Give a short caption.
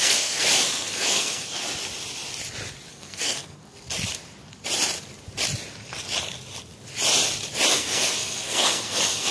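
Dry fallen leaves rustling and crunching in irregular bursts as they are scooped up and walked through, with footsteps in the leaves.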